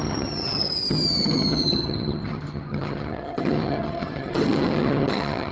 Stephansplatz, Vienna - New Year 2009 (schuettelgrat)
New Years Celebrations at Viennas Stephansplatz, Binaural Recording, Fireworks, People and the bell of St. Stephens Cathedral